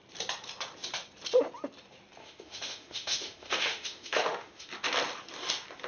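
A small plastic treat bag crinkling and rustling in quick irregular bursts as a Chinese shar pei noses and bites at it. A short squeaky sound comes about a second in and is the loudest moment.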